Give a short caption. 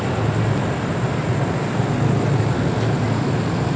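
Diesel railcar train running slowly along the platform, its underfloor diesel engines giving a steady low drone.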